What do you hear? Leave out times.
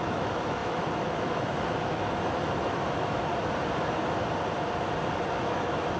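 Steady cabin noise inside an Airbus A320 in flight: the even rush of air and the engines' drone, with a couple of faint steady tones running through it.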